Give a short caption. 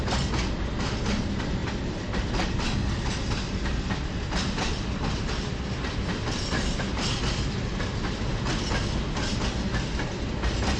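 Long freight train of open-top wagons rolling past close by. The wheels clatter over the rail joints in a steady stream of clicks over a continuous rumble.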